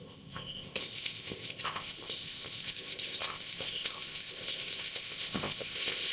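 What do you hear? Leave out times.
Food sizzling as it fries in hot oil in a pan, with light clicks of stirring.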